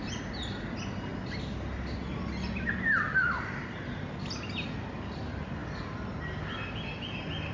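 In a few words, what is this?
oriole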